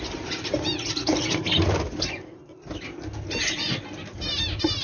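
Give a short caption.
Small aviary birds fluttering their wings.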